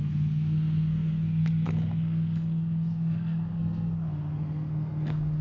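An engine running steadily at constant speed, a loud low drone with a slight shift in pitch about three and a half seconds in.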